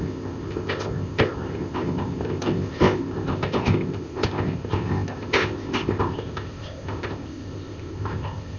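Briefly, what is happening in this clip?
Komatsu PC220 tracked excavator working: its six-cylinder diesel engine runs steadily with the pitch rising and falling as the hydraulics take load, over a clatter of clanks and knocks from the steel tracks and stones.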